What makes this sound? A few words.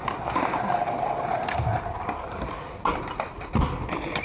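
skateboard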